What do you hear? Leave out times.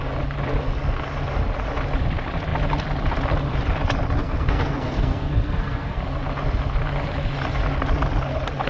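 Mountain bike descending a loose, stony gravel trail, heard from a helmet camera: wind rushing over the microphone and tyres rolling over stones.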